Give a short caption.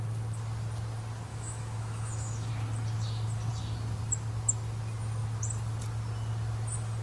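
Outdoor bird ambience: scattered short, high bird chirps and thin calls over a steady low hum.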